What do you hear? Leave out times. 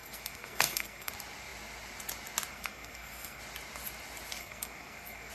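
Photocards being handled and slipped into plastic binder sleeves: scattered crinkles, clicks and rustles of card and plastic.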